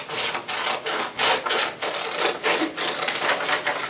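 Scissors snipping through a paper worksheet: a quick, irregular series of cuts, about three a second.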